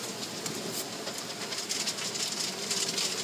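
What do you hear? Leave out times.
Automatic car wash machinery heard from inside the car's cabin: a steady rushing of water spray and wash equipment over the car.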